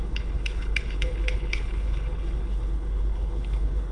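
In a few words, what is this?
toy truck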